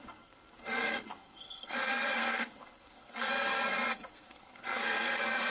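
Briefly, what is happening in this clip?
Analogue TV static hiss.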